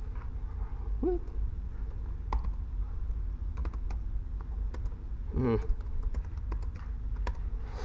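Scattered keystrokes on a computer keyboard as commands are typed into a text editor, over a steady low hum.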